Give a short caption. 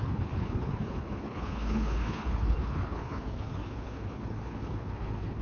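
Street traffic noise.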